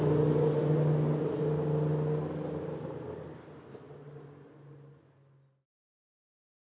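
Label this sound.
race car engine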